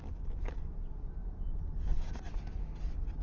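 Fingers rubbing and scuffing on a cardboard airsoft-pistol box as it is handled. There are short scrapes and taps about a second in, and a run of them between two and three seconds in, over a steady low rumble.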